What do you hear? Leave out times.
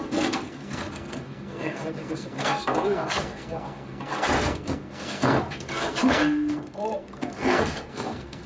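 The steel seat pan of a John Deere 2720 tractor seat clunking and scraping on a steel workbench while its glued-on vinyl cushion is pried and torn off. Irregular knocks and clatter run throughout over a steady low hum.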